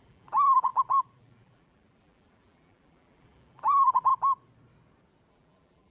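Zebra dove cooing: two short calls about three seconds apart, each a quick run of about five staccato notes.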